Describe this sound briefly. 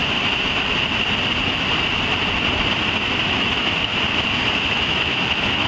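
Waterfall pouring steadily into a pool below, a constant rush of falling water with no breaks.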